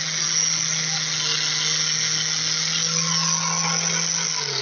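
Electric angle grinder with a threaded wire brush attachment running at full speed with a steady high whine while the brush scrubs the surface. Near the end the motor is switched off and winds down, its pitch falling.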